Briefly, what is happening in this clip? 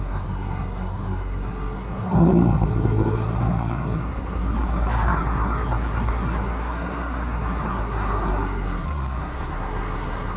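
Mazda MX-5's four-cylinder engine and stock exhaust on the move, with road noise.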